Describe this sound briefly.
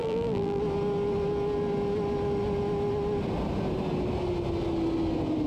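Kawasaki Ninja ZX-10R superbike's inline-four engine at full throttle, heard from the rider's helmet over wind rush: its pitch climbs in steps through several upshifts, holds high and steady on a flat-out stretch.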